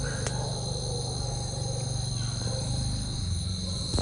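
Steady, high-pitched chorus of night insects, crickets, holding several unbroken tones at once. A short rustle comes in near the end.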